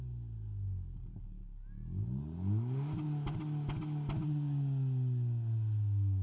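Exhaust of a 2018 Honda Civic Hatchback Sport's 1.5-litre turbocharged four-cylinder with the muffler deleted, being revved with the car standing. The revs fall away, are blipped up sharply about one and a half seconds in with a few sharp crackles near the top, then sink slowly back down.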